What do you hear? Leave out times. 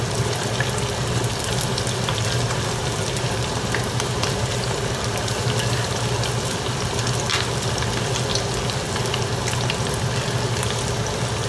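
Potato-starch-coated chicken wings frying in hot vegetable oil: a steady sizzle.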